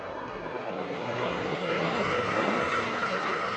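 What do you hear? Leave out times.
A train passing: a quick run of sharp wheel clicks over rail joints.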